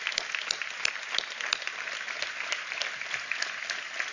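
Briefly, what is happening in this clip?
Crowd applauding.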